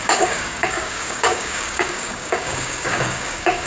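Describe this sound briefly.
Beaten eggs sizzling in hot oil in two pans while being stirred and scrambled, with wooden spatulas scraping and knocking against the pans in frequent sharp clicks over the steady sizzle.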